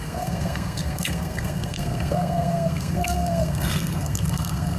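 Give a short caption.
Chewing and biting sounds of people eating, with a few sharp clicks among them. A bird calls repeatedly in the background in short, even notes.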